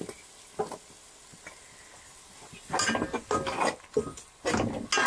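Spatula scraping and clinking against a plate and a metal cooking pot as chopped green chillies, ginger and garlic are pushed into the pot. A few light clicks at first, then two bursts of scraping about three and five seconds in.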